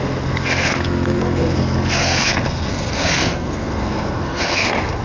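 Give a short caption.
Radio-controlled rock crawler's electric drive humming steadily as it works over a rock, with about half a dozen short scraping noises at uneven intervals.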